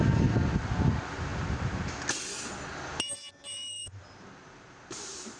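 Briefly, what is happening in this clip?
Ultrasonic welding press cycling on a nylon lanyard strap: a hiss of air as the horn comes down.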